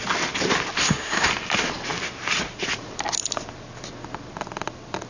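Hands handling a pet heating pad's fabric cover and battery pocket: irregular rustling and crinkling, with one sharper scrape about three seconds in and a run of quick ticks near the end.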